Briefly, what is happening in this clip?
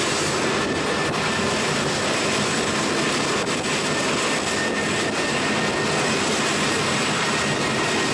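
Air France Airbus A380's four Engine Alliance GP7200 jet engines running at taxi power as it rolls past close by, a steady loud rumble and hiss.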